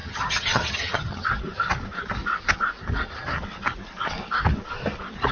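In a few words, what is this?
footsteps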